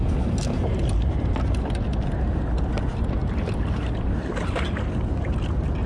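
Hooked black sea bream splashing and thrashing at the water's surface as it is drawn into a landing net: a few sharp splashes and knocks over a steady low rumble.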